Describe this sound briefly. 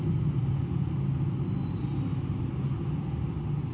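Steady low background rumble, with a few brief, faint high-pitched tones over it.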